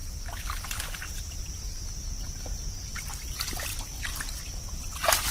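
Hands groping and splashing in shallow muddy water: small scattered splashes and trickles, with a louder splash near the end.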